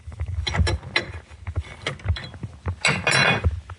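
Small metallic clicks and scrapes of an open-end wrench handled on a router's collet nut, with a louder scraping clatter about three seconds in as the wrench is laid down on the router table's insert plate.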